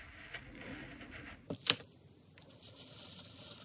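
Craft knife blade faintly scratching as it cuts through a paper page laminated with clear film on a cutting mat, with one sharp click a little before halfway, then a brief pause before the scratching resumes.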